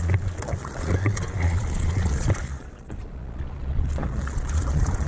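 Wind rumbling on the microphone, with choppy sea water sloshing and slapping against the side of a small boat.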